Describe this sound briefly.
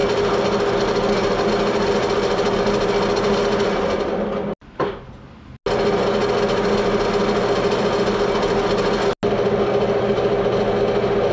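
Small engine lathe running at a steady speed with a constant hum, cutting a shallow oil groove into the back of a small-block Ford cam bearing.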